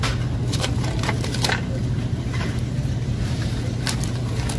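Steady low hum of a supermarket freezer case, with scattered light clicks and crinkles of plastic-wrapped frozen packages being handled.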